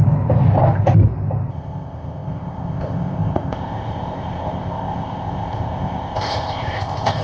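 Steady hum of a kitchen range hood fan over a gas hob, with two knocks about half a second in and a single sharp click around three and a half seconds in. Near the end a light crackling hiss starts as oil heats in the wok over the lit burner.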